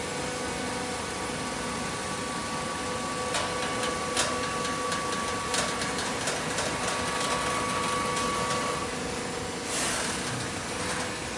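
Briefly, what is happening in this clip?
Horizontal baling press and its hydraulic power unit running while baling coconut fibre.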